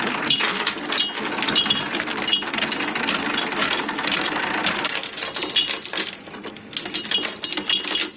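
Metal anchor chain rattling and clinking as it is hauled up by hand, with many sharp metallic chinks over a steady clatter.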